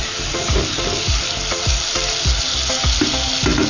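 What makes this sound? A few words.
frying onion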